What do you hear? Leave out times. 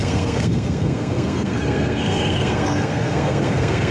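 Loud, steady street noise of heavy rain and passing traffic.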